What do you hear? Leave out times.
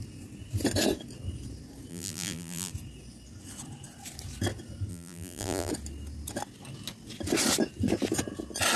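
Steel pipe pieces and square tube knocking and clinking against each other as they are handled and set down, in a handful of separate knocks.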